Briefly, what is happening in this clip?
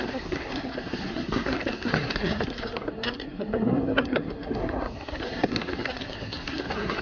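Mountain bike descending a rough dirt trail at speed: tyres rolling over dirt and rocks and the bike rattling over bumps, with frequent knocks and steady wind noise on the microphone.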